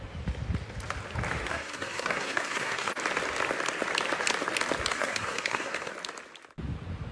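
Audience applauding: many hands clapping, swelling after about half a second and then cut off abruptly near the end.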